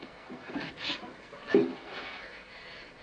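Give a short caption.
Short, irregular sounds of people moving close by in a small room: rustling and scuffing, with hard breathing.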